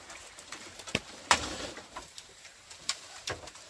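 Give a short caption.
Bamboo poles knocking and clacking as they are handled, in irregular short knocks.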